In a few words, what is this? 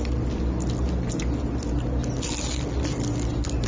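chewing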